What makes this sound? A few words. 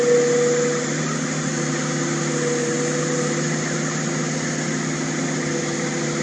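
skid steer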